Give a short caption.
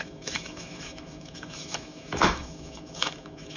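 Paper handling as a gold-foil planner sticker is peeled from its sticker-book sheet.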